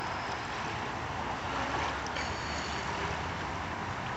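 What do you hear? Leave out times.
Steady rushing of a river's flowing water, mixed with wind on the microphone.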